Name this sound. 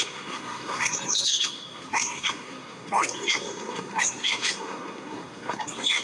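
monkey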